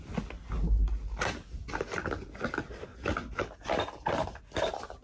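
Gift packaging being handled and opened: irregular crinkling and rustling with short sharp crackles.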